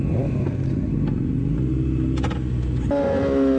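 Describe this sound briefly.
Yamaha YZF-R6 inline-four running through a LeoVince full-system exhaust.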